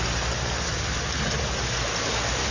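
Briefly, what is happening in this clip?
Cars driving through a deep mud track: engines run and rev up and down several times as the tyres churn through mud and water.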